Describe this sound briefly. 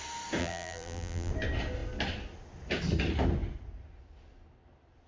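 Mechanical noise from the standing Tokyo Metro 7000 series train.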